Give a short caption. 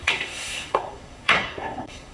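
Irregular sharp metallic clicks and short scrapes from a socket and torque wrench being fitted and worked on the engine mount's through bolt.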